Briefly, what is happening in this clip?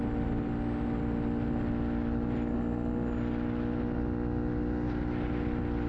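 Honda Monkey's single-cylinder four-stroke engine running at a steady cruise through a Yoshimura exhaust with its spark arrestor fitted.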